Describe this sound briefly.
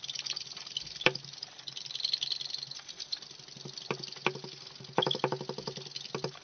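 Magic eraser sponge scrubbing a wet black plastic coffee-machine panel to rub off a sticker mark.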